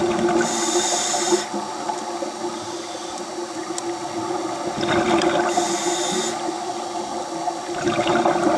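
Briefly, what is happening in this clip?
Heard underwater: a scuba diver breathing through a regulator.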